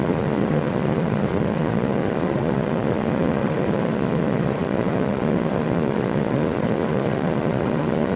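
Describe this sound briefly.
Steady, loud rush of wind and surf on an open beach, an even noise with no distinct tones.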